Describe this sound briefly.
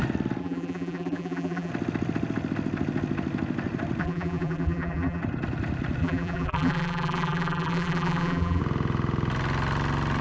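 Walking tractor's single-cylinder diesel engine running under load while hauling a loaded trailer.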